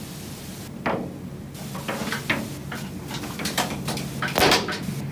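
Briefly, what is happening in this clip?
Turkey vulture's beak knocking on window glass.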